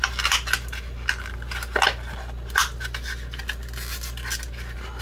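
Hot Wheels blister pack of stiff plastic on card being pried and pulled open by hand. Scattered sharp crackles and snaps, the loudest a little under three seconds in.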